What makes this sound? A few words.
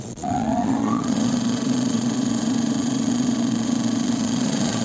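shredder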